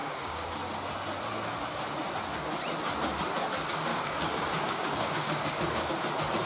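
Large wooden water wheel turning, with water spilling and splashing off it and a steady rumbling clatter that grows a little louder partway through.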